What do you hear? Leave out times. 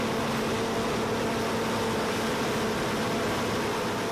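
Claas Lexion 770 combine harvester running close by while harvesting: a loud, steady machine noise from its engine and threshing gear.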